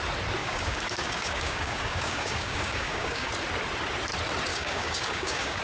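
Steady rush of running water with scattered light clicks of thin bamboo strips being bent and laid over each other by hand.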